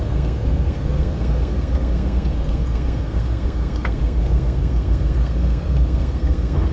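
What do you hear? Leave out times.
Westclox mechanical wind-up alarm clock ticking steadily while it runs toward its alarm time, over a steady low hum.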